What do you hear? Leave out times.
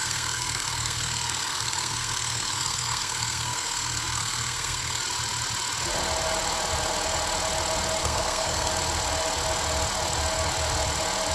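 Hydraulic press pump running steadily while the ram slowly crushes two paint cans.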